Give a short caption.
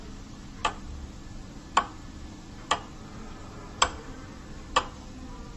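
Seiko (Seikosha) 30-day pendulum wall clock movement ticking: the escapement gives steady, evenly spaced ticks as the pendulum swings, a sign the movement is running.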